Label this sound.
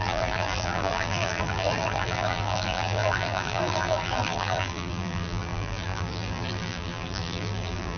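cloth rustling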